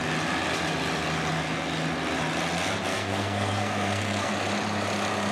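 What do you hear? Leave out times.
Oliver antique tractor's engine running loud and hard under full load while it drags a weight-transfer sled.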